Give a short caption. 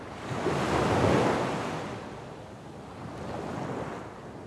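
Ocean surf breaking on a sandy beach.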